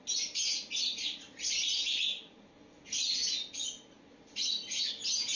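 Lovebirds chattering: high-pitched chirps and squawks in four bursts of about a second each, with short lulls between.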